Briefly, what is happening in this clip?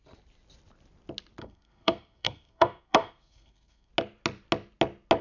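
Wooden mallet striking a glued plywood plug to drive it into a drilled hole in a hardwood miter joint. A few light taps.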